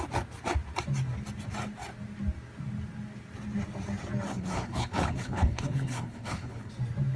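Serrated bread knife sawing through a once-baked biscotti loaf: faint runs of quick rasping strokes, with short pauses between slices.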